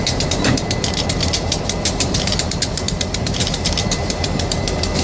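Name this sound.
diesel locomotive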